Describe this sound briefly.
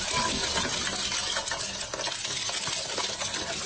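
A car tyre rolling over brittle coloured tubes laid on a bed of upturned nails, crushing them into tinkling shards in two long crackling stretches.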